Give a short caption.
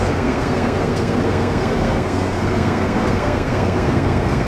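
Steady engine drone and road rumble from inside a moving bus, an even, unchanging level with a low hum underneath.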